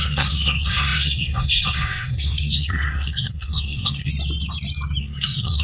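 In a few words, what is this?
chickens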